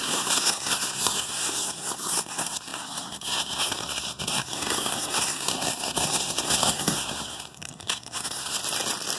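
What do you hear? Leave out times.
Tissue paper crinkling and rustling continuously as it is handled and unwrapped.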